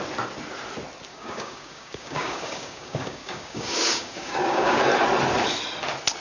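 Handling noises in a small room: rustling of cloth and a book, with light knocks and clicks. A louder, longer rustle comes about four and a half seconds in.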